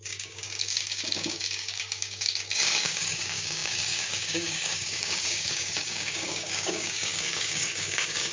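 Tempering for curd: dried red chillies and spices frying in hot oil in a small pan. It starts as a light crackle and turns into a loud, steady sizzle about two and a half seconds in.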